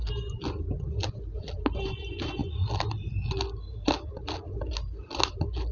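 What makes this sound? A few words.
chewing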